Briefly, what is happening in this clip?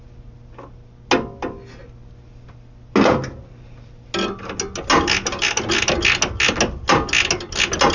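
A hand ratchet wrench clicking in short runs as a bolt on the snowmobile's drive is tightened.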